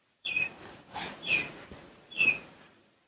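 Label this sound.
animal call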